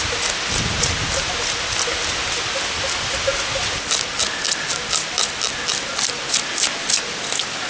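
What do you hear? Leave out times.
The sharp spine of a Victorinox Swiss Army knife wood-saw blade scraping scales off a small fish.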